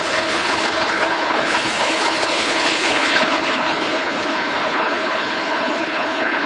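Canadian Pacific GE AC4400CW diesel locomotive, the rear-end remote unit of a coal train, running as it moves away: a steady rushing noise with low engine tones that fade out after about a second and a half, and faint higher tones near the end.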